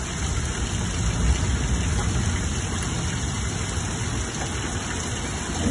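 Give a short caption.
Thunder rumbling in slow waves over a steady hiss of rain.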